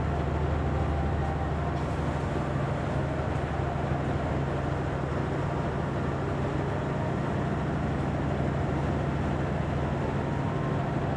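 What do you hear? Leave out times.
GE-built CC206 diesel-electric locomotive running close by with a steady engine hum.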